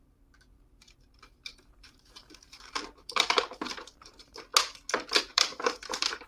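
Clippers snipping a plastic model free from its packaging, with plastic crinkling and rustling. Faint handling at first, then a run of sharp clicks and crinkles from about three seconds in.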